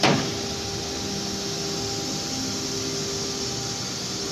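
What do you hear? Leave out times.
Philicam automatic-tool-change CNC router running: a steady machine hum with one constant tone.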